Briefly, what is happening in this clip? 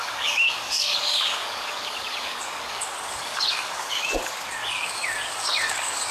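Many small birds chirping and calling: quick high notes and short falling whistles, scattered throughout, over a steady outdoor hiss.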